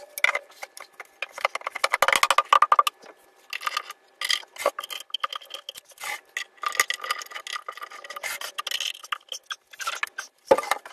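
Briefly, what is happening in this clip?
Sped-up, pitch-raised sounds of flat-pack furniture assembly: parts and tools being handled in quick scattered rubs, scrapes and clicks.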